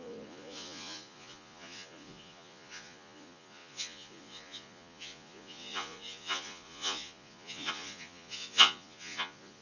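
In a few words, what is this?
knife on plate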